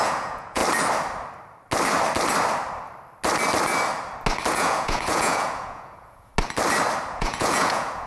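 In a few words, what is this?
rifle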